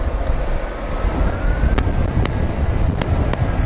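Wind buffeting the microphone and road noise from an electric motorbike at speed, with a faint thin whine from its electric motor that glides slightly up in pitch. About five sharp clicks come at uneven intervals in the second half.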